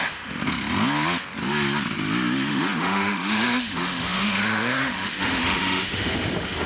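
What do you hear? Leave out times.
Enduro dirt-bike engines revving up and down as several bikes pass in turn, the pitch rising and falling with throttle and gear changes.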